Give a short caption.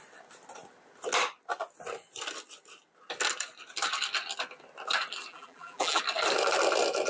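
Plastic toy van handled with a few light clicks and knocks.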